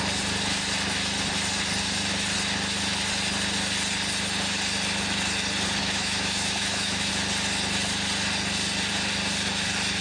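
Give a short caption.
Firework fountains (gerbs) on ground set pieces hissing in one steady, unbroken rush of spraying sparks, with a low steady hum beneath and no bangs.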